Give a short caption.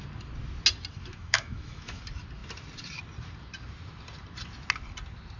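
Irregular light clicks and metallic clinks of hand tools and small parts being worked loose on a Briggs and Stratton small engine's air cleaner and carburetor fittings.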